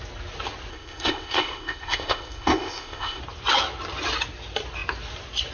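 A new brass pressure relief valve being unpacked by hand from its small box and plastic bag: scattered light rustles and clicks of packaging and handling.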